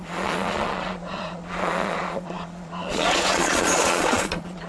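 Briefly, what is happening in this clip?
Close-miked eating of thick udon noodles.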